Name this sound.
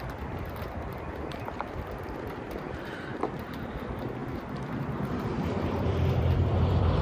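wind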